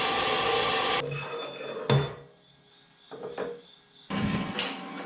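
A horizontal metal-cutting bandsaw running, then stopping about a second in, followed by one sharp metallic clank. Later there is light clatter of steel parts being handled.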